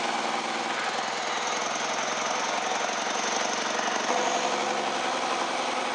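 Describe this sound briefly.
Heavy diesel truck engine running steadily, heard from inside the cab, with gravel-road and rattle noise.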